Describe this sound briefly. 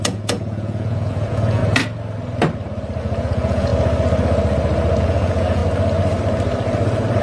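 A spatula stirring and scraping chunks of mutton, tomatoes and whole spices around a karahi while the watery curry boils down, over a steady bubbling sizzle.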